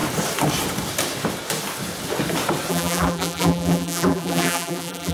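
Irregular thuds and slaps of boxing gloves and shin-guarded kicks landing during kickboxing sparring, overlapping from several pairs at once.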